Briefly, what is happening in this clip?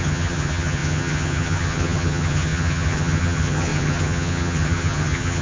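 Steady outdoor background: a continuous high, thin insect buzz that shifts pitch a couple of times, over a low steady hum.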